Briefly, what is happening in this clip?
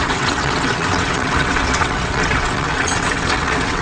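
Chicken and vegetable stew simmering in a metal wok on a gas stove: a faint, steady bubbling.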